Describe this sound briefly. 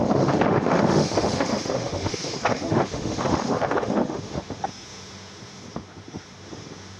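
Motorboat engine running steadily at speed, with water rushing past the hull and wind on the microphone.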